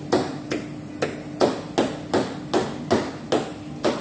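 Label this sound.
car panel impact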